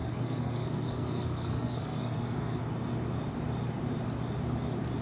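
Night insects (crickets or katydids) calling in chorus: a steady high trill with a pulsing chirp about three times a second. Underneath runs a low steady rumble.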